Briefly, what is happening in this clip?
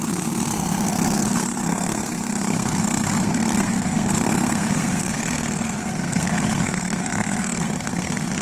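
A field of racing karts with Briggs & Stratton Animal four-stroke engines running together at a slow caution pace.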